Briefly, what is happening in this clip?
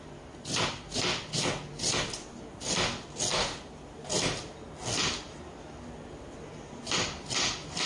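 Kitchen knife slicing a fennel bulb on a wooden cutting board: about a dozen separate chops at an uneven pace, each stroke knocking the board.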